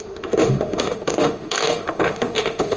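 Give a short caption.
Stiff clear plastic packaging being handled and pried open: many irregular clicks, knocks and crackles of hard plastic.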